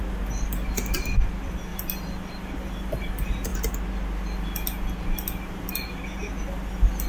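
Computer mouse clicking: a dozen or so short, irregularly spaced clicks as lines and grips are picked in a drawing program, with a few dull low thumps, the loudest about a second in.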